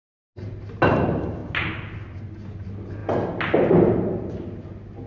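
Pool shot on a nine-ball table: sharp knocks of the cue and billiard balls striking each other and the cushions, in two clusters about a second in and three to four seconds in, over a low steady hum.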